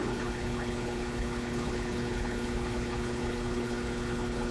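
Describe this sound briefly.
Steady electrical hum made of several even tones.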